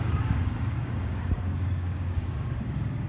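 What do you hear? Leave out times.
Steady low rumble of a motor vehicle engine running.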